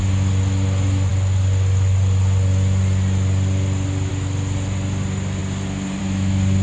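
Lawn mower engine running steadily, its level dipping about five and a half seconds in and swelling back as it moves around the yard. A faint steady high whine sits above it.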